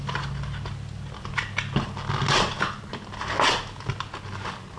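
Paper-and-cardboard pack of sanding discs being handled and pulled open: light crinkling and clicks, with two sharp rasping rips about two and a half and three and a half seconds in.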